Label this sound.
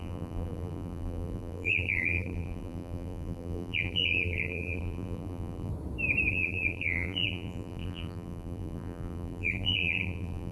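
bird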